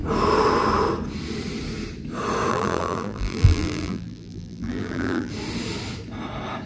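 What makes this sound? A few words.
breathing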